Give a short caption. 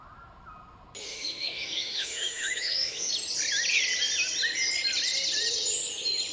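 A flock of small parrots chattering.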